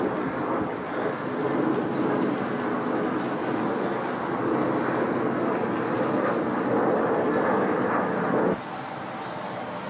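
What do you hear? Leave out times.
Outdoor city ambience: a steady rumble of distant vehicles.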